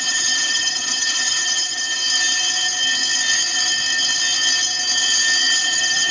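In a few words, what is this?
crossing bell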